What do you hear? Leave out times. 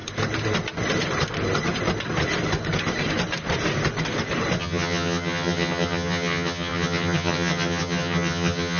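A square concrete-pile reinforcement-cage welding machine running with a steady mechanical clatter. Dense crackling comes from the welding as the rotating head winds wire onto the rebar cage.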